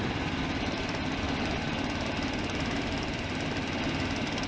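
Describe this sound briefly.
Small gasoline engine of a Snowdog tracked snow machine running at low speed.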